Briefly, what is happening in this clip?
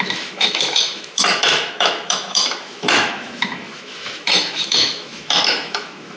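A wrench clicking and clinking against the steel mower deck while the belt idler's bolt is tightened to set the new deck belt's tension. The metallic clicks come in irregular short clusters.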